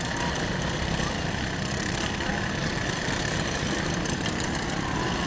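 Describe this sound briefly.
Lawn mower engines running together in a steady drone, with voices from the crowd beneath.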